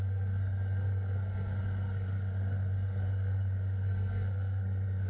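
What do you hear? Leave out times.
Cirrus SR22's piston engine and propeller droning steadily as heard inside the cabin, a deep even hum with a strong low tone, on final approach.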